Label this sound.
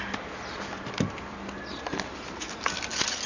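footsteps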